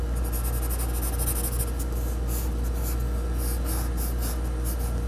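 Graphite pencil scratching on paper in quick, short shading strokes, laying in fur texture, over a low steady hum.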